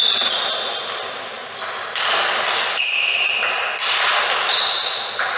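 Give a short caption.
Table tennis rally: the ball cracking off rackets and bouncing on the table, each hit a sharp ringing tock with a short echo from the hall.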